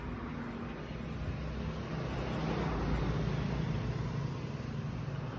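Motor vehicle engine running past, its rumble growing louder toward the middle and then easing off.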